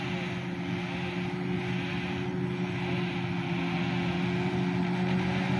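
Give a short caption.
Motor grader's diesel engine running steadily under load as its blade scrapes and spreads gravel across the road.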